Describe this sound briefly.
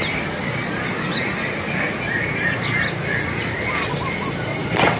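Outdoor rural ambience: a high insect-like chirp pulsing steadily throughout, with scattered bird calls and a few short, sharp clicks.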